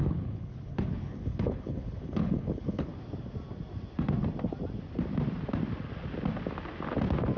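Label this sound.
fireworks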